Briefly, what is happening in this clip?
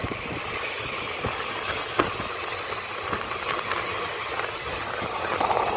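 Indian Railways passenger coach running at speed.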